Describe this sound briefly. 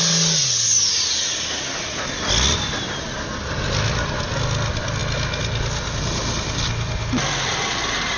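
International 1486 pulling tractor's turbocharged inline-six diesel, freshly refreshed, being driven and revved. The engine climbs briefly.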